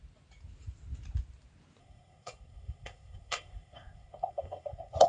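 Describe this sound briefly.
Metal pots and utensils being handled, giving scattered light clicks and knocks over a faint low rumble.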